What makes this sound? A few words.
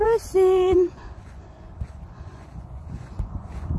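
footsteps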